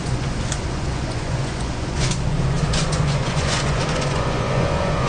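Oil sizzling in a commercial deep fryer over a steady low hum, with several light metal clicks from the wire fry basket being handled.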